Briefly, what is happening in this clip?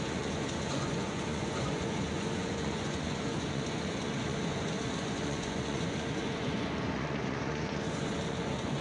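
Rice combine harvester running steadily while it cuts a standing rice crop: a constant dense machine noise with a steady hum.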